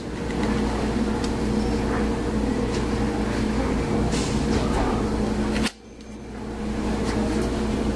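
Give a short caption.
Vipertek VTS-880 stun gun arcing across its electrodes.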